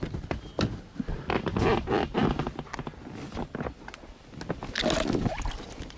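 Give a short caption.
Inflatable kayak bumping into a reedy bank and its hull scraping against dry reeds and stems as the paddler climbs out onto the shore.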